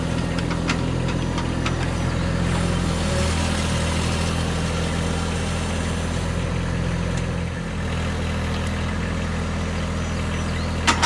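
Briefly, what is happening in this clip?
Kubota B2601 compact tractor's diesel engine running steadily while it pulls the Kranman hydraulic timber trailer.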